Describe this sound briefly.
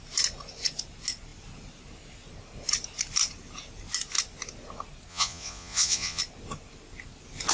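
Small, sharp metallic clicks and snaps from a Nikon Nikkor 35mm f/2 lens's aperture ring and diaphragm lever being worked by hand as the ring is seated on the diaphragm pin. The clicks come irregularly in small clusters.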